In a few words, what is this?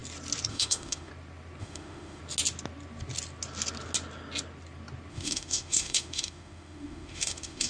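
coins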